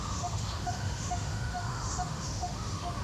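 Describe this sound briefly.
Outdoor ambience of many small birds chirping.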